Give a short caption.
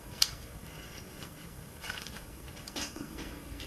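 Plastic toy casing parts and a small screwdriver handled during reassembly, making scattered, irregular clicks and light knocks over a low steady background.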